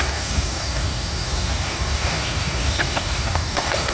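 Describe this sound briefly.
Chickens giving alarm clucks.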